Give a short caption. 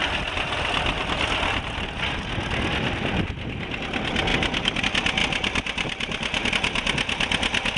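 Antique farm tractor engines running steadily under load as they pull plows and tillage implements through soil.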